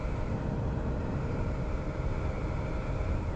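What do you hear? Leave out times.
Honda Ruckus scooter engine running steadily while under way, with wind and road noise rushing underneath.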